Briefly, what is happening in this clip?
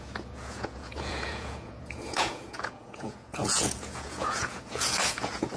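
Small cardboard box of a ready-to-eat tuna salad kit handled and opened by hand.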